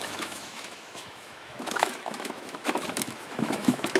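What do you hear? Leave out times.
Dutch shepherd puppies playing: light rustling on a plastic tarp.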